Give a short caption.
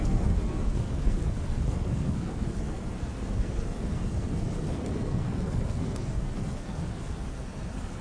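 Heavy rain pouring steadily, with rolls of thunder.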